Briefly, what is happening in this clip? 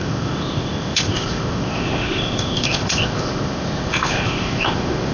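Scattered sharp clicks of a curved sickle blade cutting and peeling garlic cloves over a metal bowl, with small birds chirping now and then.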